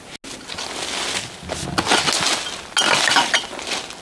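A hand hoe digging into soil and roots: a few scraping, crunching strokes in the second half, the loudest about three seconds in.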